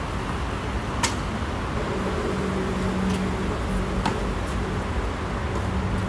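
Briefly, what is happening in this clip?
Sharp pops of a tennis ball struck by rackets and bouncing on a hard court, several spread through, over a steady city hum.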